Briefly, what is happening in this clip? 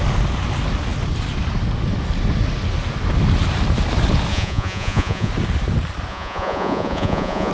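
Wind noise on a GoPro microphone while skiing downhill, mixed with the scrape and hiss of skis over packed snow.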